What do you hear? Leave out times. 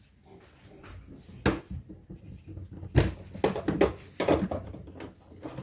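A series of sharp clicks and knocks, about eight, spread irregularly, as a reassembled voltage stabilizer is handled, plugged in and switched on for a test.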